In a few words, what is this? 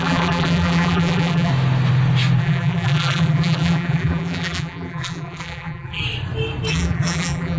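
vehicle engine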